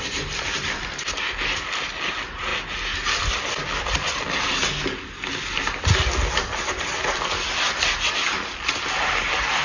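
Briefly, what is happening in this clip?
A bathroom washbasin being scrubbed by hand with dish soap: uneven rubbing and scraping, with a few soft knocks.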